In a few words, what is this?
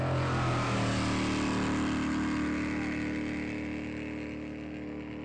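jet boat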